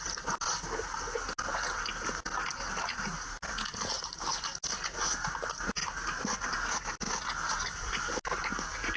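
Close-miked chewing of a mouthful of rice, curry and luchi eaten by hand, with many small crunchy clicks from the mouth.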